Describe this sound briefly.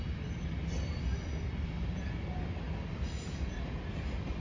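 Slow-moving freight train of covered hoppers and boxcars rolling past: a steady low rumble of steel wheels on rail.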